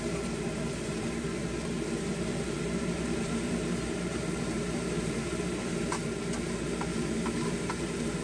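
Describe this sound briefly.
Sliced meat and eggs sizzling on a hot steel flat-top griddle, with a metal spatula scraping and tapping against the plate, over a steady mechanical hum.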